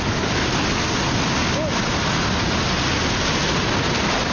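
Ocean surf washing and breaking around a person wading in the shallows, with wind buffeting the microphone. A loud, steady rush of water.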